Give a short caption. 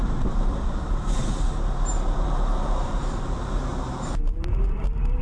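Driving car recorded from inside on a wet road: steady engine and tyre noise.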